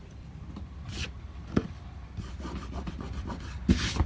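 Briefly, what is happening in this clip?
Cloth rustling and rubbing as hands press and handle glued fabric pieces, with a few short knocks against the tabletop.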